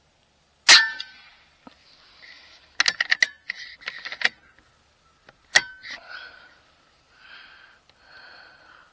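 Vulcan 3 air rifle with a muzzle brake fired twice, a sharp crack about half a second in and another about five seconds later. Between the shots comes a quick run of clicks and clacks as the rifle is worked for the next shot.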